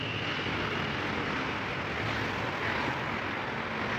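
Steady, loud rushing noise with a faint low hum underneath.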